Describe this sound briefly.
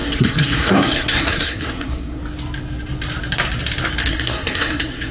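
Clanks and knocks from a small Monkey-style motorcycle being pushed by hand with its engine off.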